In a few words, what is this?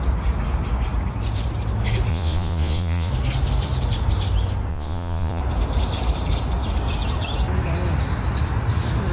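birds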